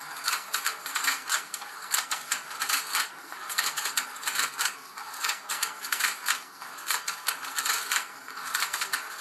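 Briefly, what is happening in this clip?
Let's Go Fishin' toy game's battery-powered turntable running, its plastic gears and the fish's opening and shutting mouths making a steady rapid clicking and clattering.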